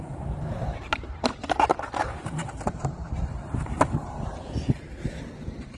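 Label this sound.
skateboard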